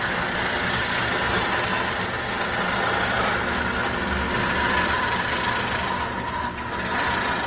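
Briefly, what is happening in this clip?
HO-scale model freight train running along the track: the locomotive's small electric motor whines and the wheels rumble on the rails.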